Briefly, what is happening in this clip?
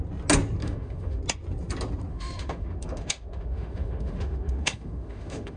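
Steady low rumble of an Amtrak Superliner sleeping car running along the track, heard from inside a bedroom. Several sharp knocks and clunks come through it.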